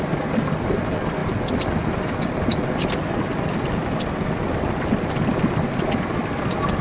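Dwarf hamster's claws faintly scratching and tapping on a smooth wall, in quick irregular clicks over a steady low hiss.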